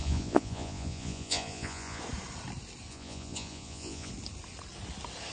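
Light clicks of metal chopsticks and tableware at a table, with one short metallic clink about one and a half seconds in, over a low rumble.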